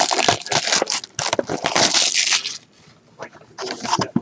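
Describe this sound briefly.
Plastic shrink wrap being torn off a sealed trading-card hobby box, crinkling and crackling in bursts.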